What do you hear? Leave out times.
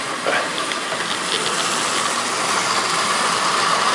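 Tri-ang model railway train of vans running along the track, a steady rattle and clatter of small wheels over rail joints and points.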